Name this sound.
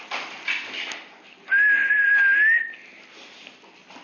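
whistle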